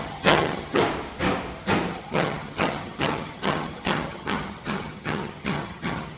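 Steam locomotive chuffing at a steady pace of about two exhaust beats a second over a constant hiss of steam, the beats fading a little as it goes.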